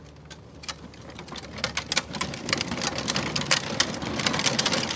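Hard plastic wheels of a child's pedal tractor rolling on rough asphalt, a dense crackling rattle that grows louder from about two seconds in as it picks up speed down a slight slope.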